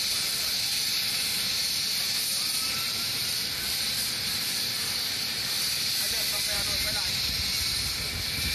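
Aircraft turbine engines running on an airport apron: a loud, steady hiss with a faint whine slowly rising in pitch, and a deeper rumble that swells from about six and a half seconds in.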